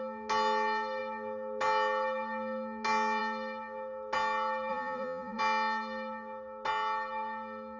Angelus at 12 and the small bell ringing just after.
Chastre, Belgium, 13 March